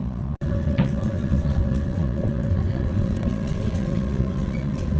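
Inside a running Edinburgh tram (CAF Urbos 3): a steady low rumble of wheels on rail, with a thin, steady electric whine over it. The sound cuts out for an instant about half a second in, and there is a single click just after.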